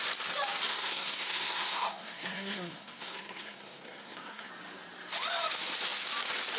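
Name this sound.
paper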